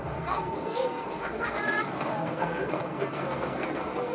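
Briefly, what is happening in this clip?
Indistinct chatter of many passengers, children's voices among them, aboard a moving tram over its steady low running rumble.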